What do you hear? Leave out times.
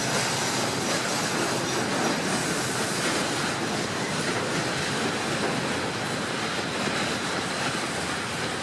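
Freight train of tank wagons rolling past at a steady pace, its wheels making a continuous rumble on the rails with a thin, steady high squeal.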